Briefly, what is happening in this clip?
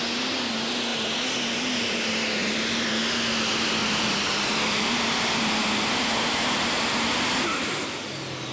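Super stock diesel pulling tractor at full throttle down the track.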